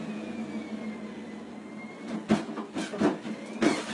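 Treadmill running: a steady motor hum with a faint whine that sinks slowly in pitch, then rises again. A few thumps from about two and a half seconds in, and another near the end, as feet land on the moving belt.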